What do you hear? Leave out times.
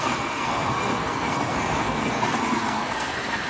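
An express train of LHB passenger coaches passing close by at high speed, its wheels running on the rails in a steady loud rush.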